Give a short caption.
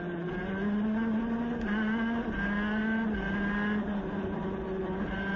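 Shifter kart's two-stroke engine heard onboard, accelerating hard up through the gears, with a short dip in pitch at each upshift.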